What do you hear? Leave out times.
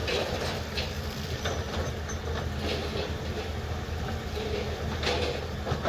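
Heavy construction machinery's diesel engines running steadily.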